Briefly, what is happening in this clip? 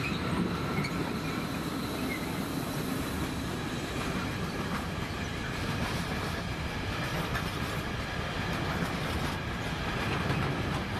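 A train running past close by.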